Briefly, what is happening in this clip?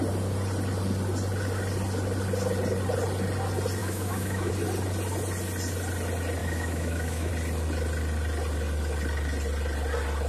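Truck-mounted borewell drilling rig running, a steady deep drone, with water splashing and spraying as it is blown up out of the borehole: water has been struck in the bore.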